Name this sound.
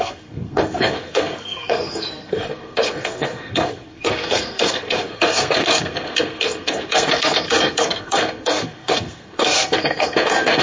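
spoon stirring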